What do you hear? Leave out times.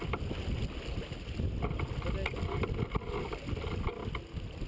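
Wind buffeting the microphone and water rushing along the hull of a sailboat under way close-hauled, a steady low rumble. A few sharp clicks and knocks from gear on deck come through it.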